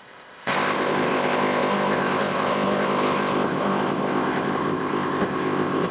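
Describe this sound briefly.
Motorboat engine running steadily at speed while towing a tube, over the rush of its wake and wind on the microphone.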